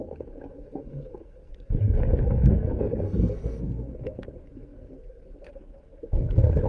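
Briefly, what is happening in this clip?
A swimmer's breathing heard underwater through the camera housing.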